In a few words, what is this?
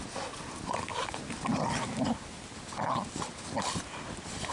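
puppy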